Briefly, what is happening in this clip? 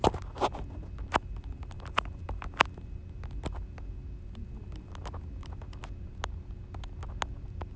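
Irregular light clicks and taps, each very brief, scattered over a steady low hum.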